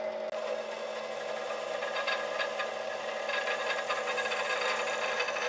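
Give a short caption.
Bandsaw running with a steady motor hum while its blade cuts through a round log, the sawing noise rising and falling as the wood is fed.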